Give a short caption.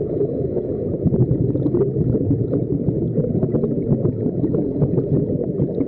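Scuba divers breathing through regulators, heard underwater: a steady low bubbling rumble of exhaled air bubbles, with scattered faint clicks.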